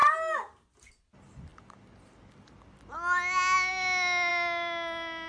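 Two cat meows. A short, rising-and-falling meow comes from a wet cat in a bath just after the start. From about two and a half seconds in, a second cat gives one long, drawn-out meow that sinks slightly in pitch and is still going at the end.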